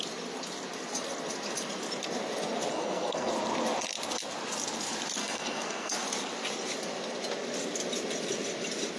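Steady street traffic noise that swells as a car passes about two and a half to three and a half seconds in, with scattered small clicks and crinkles throughout.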